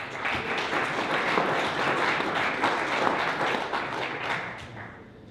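Audience applauding, many hands clapping at once; it starts suddenly and dies away near the end.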